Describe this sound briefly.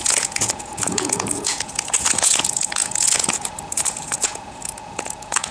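Foil wrapper of a Yu-Gi-Oh! Order of Chaos booster pack being crinkled and torn open by hand.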